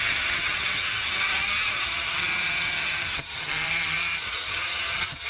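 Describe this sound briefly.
Honda CR80 80cc two-stroke single-cylinder shifter kart engine at speed, its pitch climbing and falling again and again as the kart accelerates and slows through corners, with a few brief drops in sound.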